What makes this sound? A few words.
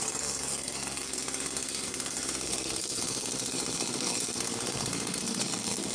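brush cutter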